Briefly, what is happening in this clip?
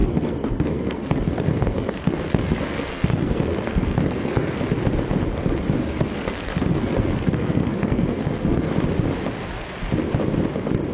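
Rapid, continuous barrage of fireworks bursting, booms and crackling overlapping with hardly a gap.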